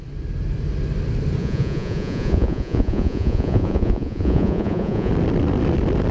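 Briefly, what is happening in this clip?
Loud wind rush and propeller-aircraft engine noise at the open door of a jump plane, buffeting the microphone.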